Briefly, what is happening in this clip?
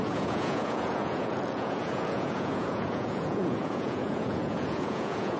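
Sea surf washing and foaming over rocks close by: a steady, unbroken rush of water.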